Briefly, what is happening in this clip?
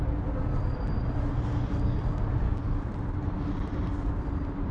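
Steady outdoor city background: a low traffic rumble with a steady hum under it, and a few faint clicks from a plastic ink bottle and marker cap being handled.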